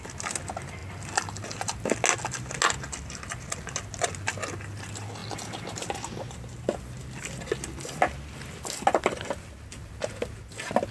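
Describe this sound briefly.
Alaskan malamute chewing and gnawing on a raw meaty bone: irregular crunches and clicks of teeth on bone and meat, coming in short clusters.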